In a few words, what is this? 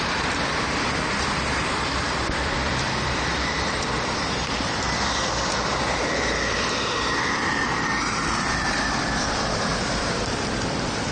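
traffic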